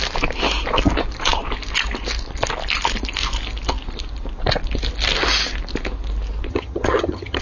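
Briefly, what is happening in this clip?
Close-miked biting and chewing of a soft-bun burger filled with cabbage and creamy sauce: irregular crunches and crackles of food being eaten.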